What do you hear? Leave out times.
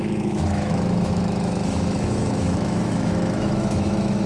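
Walk-behind lawn mower engine running steadily and loudly at close range.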